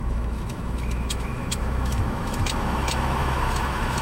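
Car interior sound as the car accelerates: a low engine hum with tyre and road noise that grows louder toward the end. A few sharp clicks come through, some in pairs.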